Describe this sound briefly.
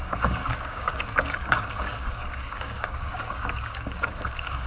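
Water rushing and splashing along the hull of a racing kayak under way, with paddle strokes dipping in and a low rumble underneath.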